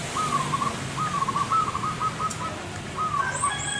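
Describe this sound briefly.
Zebra dove (perkutut) cooing in about six phrases of quick short notes, with pauses between them. A few short runs of high chirps from another small bird come in over it.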